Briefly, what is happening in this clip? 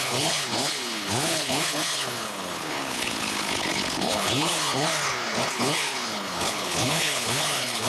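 Stihl 046 two-stroke chainsaw revved in short bursts over and over.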